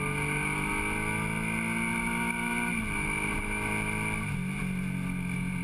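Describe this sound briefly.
Motorcycle engine heard onboard while riding. The pitch climbs under throttle and drops sharply several times as the rider shifts and rolls off through the bends, with steady wind and road rush underneath.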